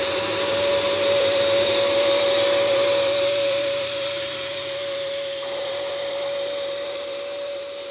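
Vectorfog C150 electric ULV cold fogger running, its motor blowing out spray mist with a steady rushing hiss and a constant whine. The sound fades out over the last few seconds.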